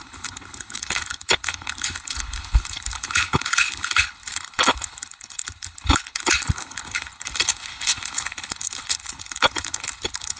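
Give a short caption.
Birch bark and split logs catching fire in a wood stove, crackling with a dense run of small clicks.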